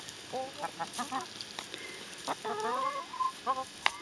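Backyard hens clucking in short calls as they crowd round a tub of ice, with a sharp tap of a beak pecking at the ice about four seconds in.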